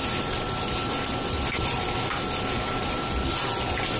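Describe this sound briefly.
Braised tofu sizzling in a wok while a plastic spatula stirs it, with a steady hiss and occasional light clicks and scrapes of the spatula against the pan.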